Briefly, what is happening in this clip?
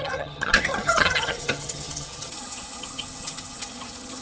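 Keema-stuffed bitter gourds (karela) frying in hot oil in a wok, with a steady sizzle and scattered crackles.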